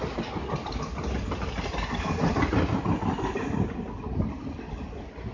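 Blue Indian Railways passenger coaches rolling past, their wheels clattering on the rails over a steady rumble. The sound eases off a little over the last couple of seconds.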